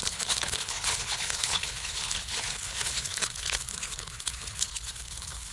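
Soft, irregular crackling of a small fire from a burning paraffin-wax-coated cedar tinder bundle, mixed with rustling as a stick of kindling is picked up and held to the flame, over a low rumble.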